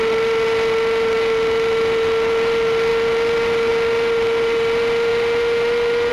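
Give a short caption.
Electric motor and propeller of an XUAV Skysurfer RC plane whining in flight, heard through the onboard camera's microphone.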